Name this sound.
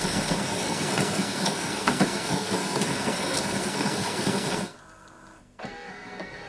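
coffee grinder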